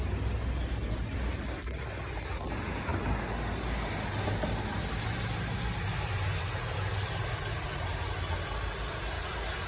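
Steady low rumble of road traffic and city noise.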